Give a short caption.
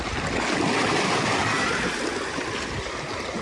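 Sea water washing against a rocky shore, with wind buffeting the microphone.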